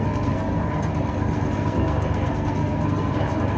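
Passenger train running, heard from inside the carriage: a steady rumble with a faint steady whine over it.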